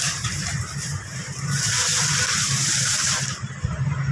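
Thin plastic carrier bag rustling and crinkling as a box of sweets is packed into it, loudest for a second or two midway. A steady low hum runs underneath.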